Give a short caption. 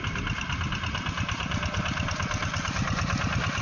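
Single-cylinder diesel engine of a two-wheel hand tractor chugging steadily, a rapid even beat, as it ploughs a muddy rice paddy.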